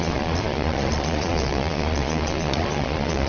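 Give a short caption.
Steady rush of flowing water from the mountain stream in the gorge, with a few faint high chirps now and then.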